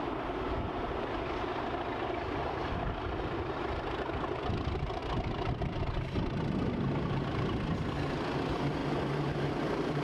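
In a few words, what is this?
diesel locomotive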